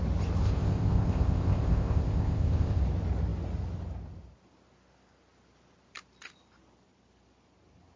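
Wind buffeting the microphone over the low rumble of a boat under way, which cuts off about four seconds in. Then a quiet sea background with two short, sharp clicks a moment apart.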